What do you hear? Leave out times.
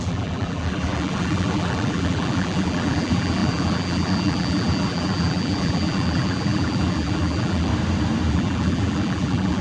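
Intercity passenger train running along the track, heard from inside at its rear window.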